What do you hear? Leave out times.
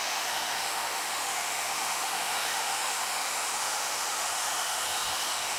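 Handheld blow dryer running steadily, drying wet glitter paint: an even rush of air with a faint high whine.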